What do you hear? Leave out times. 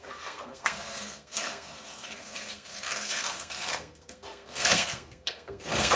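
A sharp drawknife shaving a long wooden boat board.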